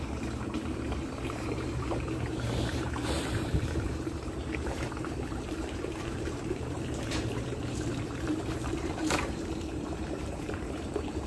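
Water running and trickling steadily, with a few short sharp splashes or knocks over it.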